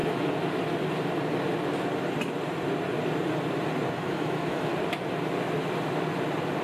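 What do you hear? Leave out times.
Diesel railcars idling, a steady drone with a few light clicks on top.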